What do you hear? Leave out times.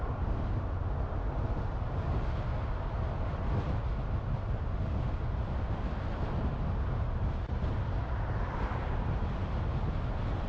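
Steady rumble of a car driving on a road, mostly low tyre and wind noise without distinct events.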